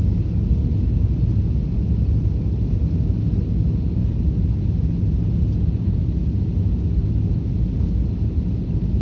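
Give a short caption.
Airliner cabin noise on a night landing approach in strong wind: a steady low rumble of jet engines and rushing air heard from a passenger seat.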